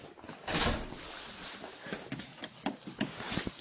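A door being worked, with a loud rush of noise about a second in, then scattered clicks and knocks and a smaller swell of noise near the end.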